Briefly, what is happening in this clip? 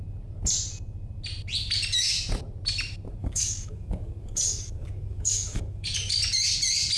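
Caged sogon (sogok ontong), a sunbird, calling busily.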